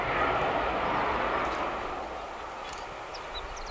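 Lockheed Martin F-35A's F135 turbofan jet engine noise as the fighter lands, a steady rushing rumble that fades away.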